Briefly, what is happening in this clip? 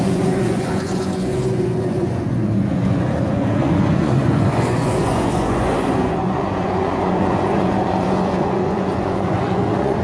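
A field of short-track race trucks running around the oval, many engines at once, the note rising and falling slowly as the pack comes round and passes.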